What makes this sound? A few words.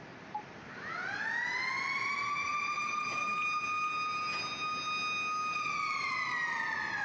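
siren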